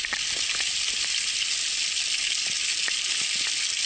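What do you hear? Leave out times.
Heavy rain falling.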